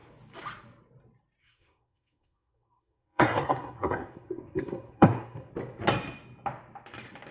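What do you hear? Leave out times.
Kitchen handling sounds on a wooden cutting board.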